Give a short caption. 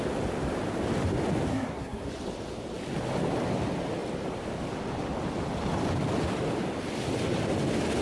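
Surf washing onto a beach, with wind buffeting the microphone.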